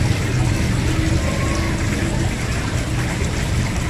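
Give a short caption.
Water steadily trickling and splashing into a koi pond, with a constant low rumble underneath.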